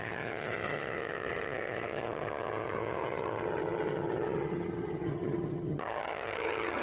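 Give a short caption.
Small engine of a single-seat homemade gyrocopter running up to takeoff power.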